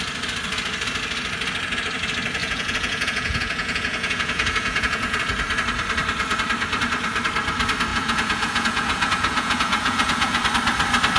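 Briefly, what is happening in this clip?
A 7¼ inch gauge miniature live-steam locomotive working along the track with rapid exhaust beats, getting louder as it approaches and passes close.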